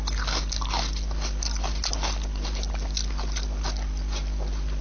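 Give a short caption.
Close-up chewing of hand-fed mouthfuls of rice with fried cabbage and brinjal, with many small crunches and wet mouth clicks scattered throughout. A steady low electrical hum runs underneath.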